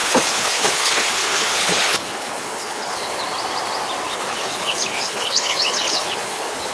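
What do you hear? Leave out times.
Rain falling.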